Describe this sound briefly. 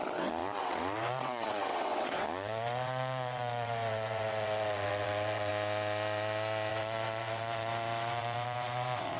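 John Deere 40V two-stroke chainsaw running at high throttle while cutting through logs, its engine pitch dropping and rising again several times between cuts.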